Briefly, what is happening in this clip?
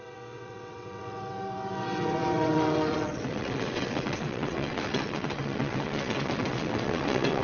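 A train horn sounds one long held chord that swells louder as the train approaches.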